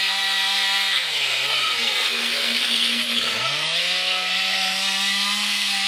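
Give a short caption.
Petrol chainsaw cutting logs at full throttle.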